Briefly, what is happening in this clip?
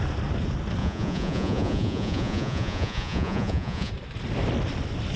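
Wind rushing over the microphone of a pole-mounted GoPro as a skier runs downhill, mixed with the hiss of skis on packed snow.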